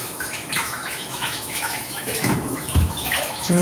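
Kitchen tap running into a sink while dishes are washed by hand, water splashing steadily, with a brief knock about three seconds in.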